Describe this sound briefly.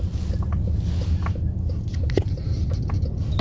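Packaging being handled: scattered light clicks and scrapes over a steady low rumble.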